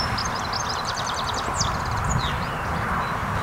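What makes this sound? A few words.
crow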